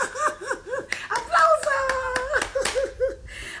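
A woman laughing heartily in quick repeated bursts, with a longer drawn-out laugh in the middle. A few sharp hand claps come about a second in.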